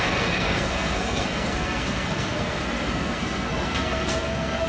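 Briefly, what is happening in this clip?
Freight train passing through a station.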